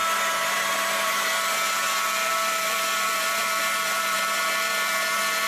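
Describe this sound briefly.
A trim router running steadily as it cuts grooves across an oak board, together with a vacuum drawing off the dust at the cutter.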